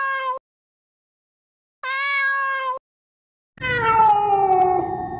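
Domestic cat meowing three times: two short, even meows of about a second each, then a longer meow about three and a half seconds in that slides downward in pitch.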